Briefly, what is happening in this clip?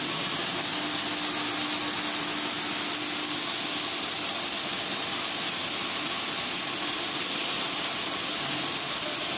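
PP/PE film pelletizing line running, with its extruder, compactor and feed belt under way. The machinery makes a steady, loud drone: a constant hum with a high hiss over it.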